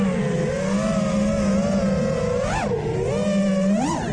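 FPV freestyle quadcopter's brushless motors and propellers whining, the pitch rising and falling with the throttle, with two quick throttle punches, one a little past halfway and one near the end. Under the whine there is a low rush of wind and prop wash.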